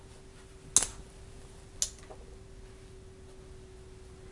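Two small sharp plastic clicks about a second apart as an IV set's spike is handled and pushed into the port of a blood bag, over a faint steady hum.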